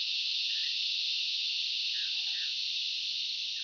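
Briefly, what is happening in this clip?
A loud chorus of cicadas droning without a break.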